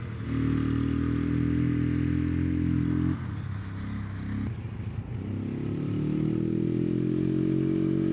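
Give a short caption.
2005 Can-Am Outlander 400 Max ATV's single-cylinder four-stroke engine running as it is ridden. It revs up with a rising pitch and eases off briefly several times. The owner suspects low compression from stuck piston rings.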